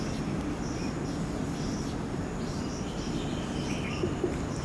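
Dry-erase marker squeaking faintly on a whiteboard in short, irregular high-pitched strokes as a word is written, over a low steady room hiss.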